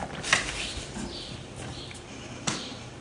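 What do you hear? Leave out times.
Tarot cards being handled on a wooden table: a handful of sharp clicks and taps, with soft rustling between them as a card is drawn from the deck.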